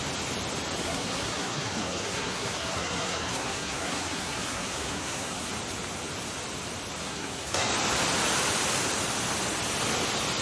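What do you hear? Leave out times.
Steady rushing of ocean waves and surf, mixed with wind on the microphone.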